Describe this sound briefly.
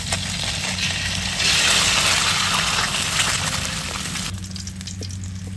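Eggs frying in hot oil in a steel wok.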